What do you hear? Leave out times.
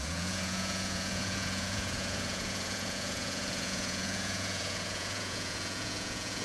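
Kubota M4700 tractor's four-cylinder diesel engine running under way.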